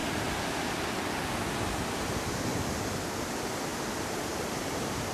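Steady rushing of creek water tumbling over boulders in whitewater rapids.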